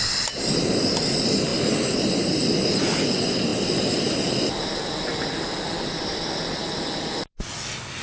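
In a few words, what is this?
camp cookware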